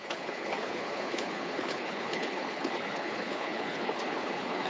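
Cabin noise inside a moving 500 Series Shinkansen car: a steady rushing rumble, with a faint steady high tone and light, irregular clicks and rattles.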